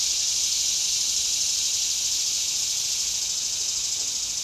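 Steady, high-pitched insect chorus, a dense continuous buzz that holds without a break.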